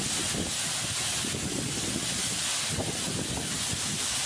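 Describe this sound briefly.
Waterfall pouring down a rock face onto rocks, a steady loud rush of falling water heard close up, with low irregular buffeting on the microphone.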